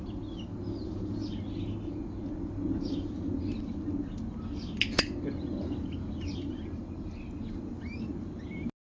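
Small birds chirping and twittering over a steady low background hum, with a sharp double click about four and a half seconds in. The sound cuts off suddenly near the end.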